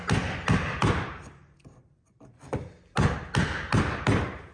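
A mortise chisel being struck to chop a mortise into timber by hand: two runs of four sharp blows, about three a second, with a pause of about two seconds between them.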